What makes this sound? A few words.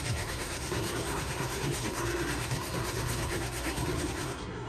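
scrubbing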